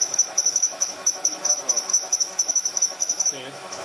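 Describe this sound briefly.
CNC router spindle milling a circular pocket in a metal plate with a small end mill.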